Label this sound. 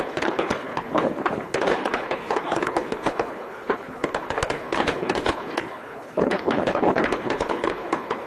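fireworks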